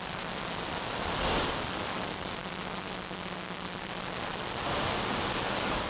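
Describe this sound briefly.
Hundreds of video soundtracks playing at once, blended into one loud, steady rushing roar like a jet engine or a waterfall, with a faint low hum underneath.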